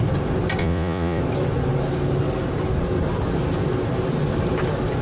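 Khakhar pura batter frying in a wide karahi of hot oil, sizzling steadily, with a few light clicks.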